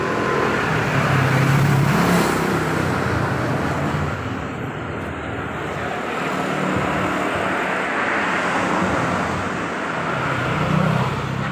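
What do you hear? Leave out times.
Road traffic passing.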